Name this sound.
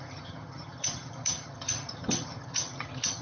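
press tool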